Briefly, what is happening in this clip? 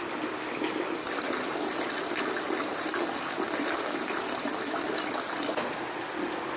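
Water noise.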